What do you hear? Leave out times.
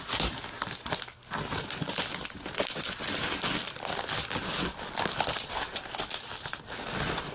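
Plastic packing tape crinkling and tearing as it is pulled and cut off a heavily taped cardboard box, with scissors working through the tape and cardboard.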